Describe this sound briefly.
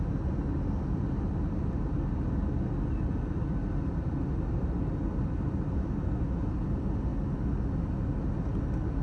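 Steady engine and airflow noise of an Airbus A321, heard from inside the passenger cabin as a constant low rumble with faint steady tones over it.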